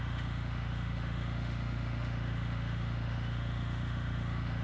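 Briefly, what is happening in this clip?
Walk-behind cultivator (power tiller) engine running steadily under load as it cuts a furrow through the soil, growing gradually louder as the machine comes closer.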